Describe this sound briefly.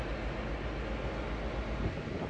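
Wind buffeting the microphone on an open ship's deck.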